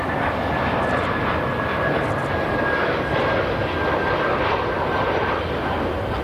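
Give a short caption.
Jet airliner's engines passing.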